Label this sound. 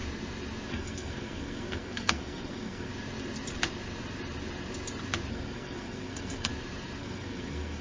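keyboard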